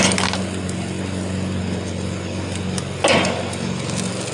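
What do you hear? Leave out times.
Metal grill tongs clacking and scraping on a charcoal kettle grill's cooking grate as chicken legs are lifted off.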